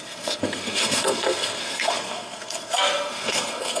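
Inline spark tester and rubber plug-wire boot being pushed onto a spark plug by hand: scattered clicks and light rubbing, the loudest click about two and a half seconds in.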